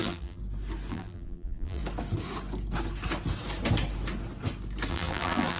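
A large cardboard box being ripped open by hand, then crumpled brown packing paper inside it crinkling and rustling as it is handled, in a busy, irregular crackle with a loud burst near the start.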